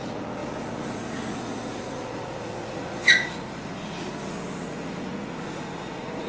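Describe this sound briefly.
Steady indoor mechanical hum made up of several steady tones, like air-conditioning or other machinery room tone.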